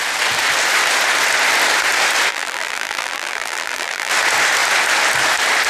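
Large audience applauding, starting suddenly and then holding steady.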